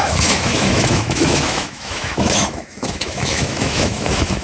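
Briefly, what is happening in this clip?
Rustling and handling of a military rucksack and the items packed inside it, with a few sharp knocks and clicks among the rustling.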